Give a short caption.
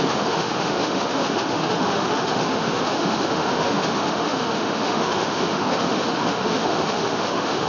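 Small fast stream cascading over rocks in a short waterfall: a steady, unbroken rush of falling water.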